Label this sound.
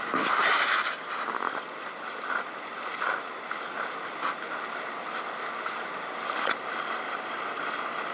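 water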